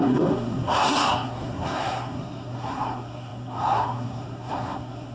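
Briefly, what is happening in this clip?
A child blowing on hot lemonade in a glass to cool it.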